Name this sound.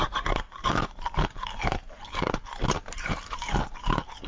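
ice chewing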